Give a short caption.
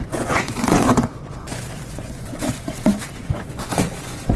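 A cardboard box being cut open with a knife, with irregular sharp clicks.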